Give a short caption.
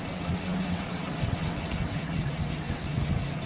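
A steady, high-pitched chorus of cicadas singing in fine rapid pulses, over wind buffeting the microphone and a low hum that comes and goes.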